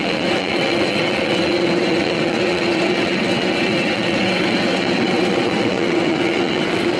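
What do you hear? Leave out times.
Grinding-shop machinery running steadily, with belt-driven grinding wheels turning and a continuous mechanical hum and clatter.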